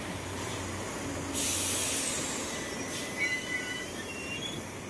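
TROLZA Optima 5275.03 trolleybus standing with its doors open: a steady low hum, a hiss from about one and a half seconds in lasting a second and a half, then a few faint high squeaks.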